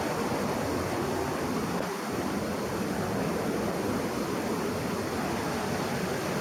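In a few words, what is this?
waterfall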